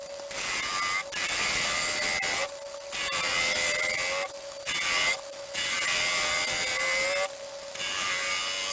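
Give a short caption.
Wood lathe running while a gouge cuts a pine-and-plywood bowl: a steady hum under the hiss and rasp of the cut.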